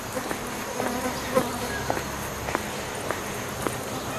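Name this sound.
footsteps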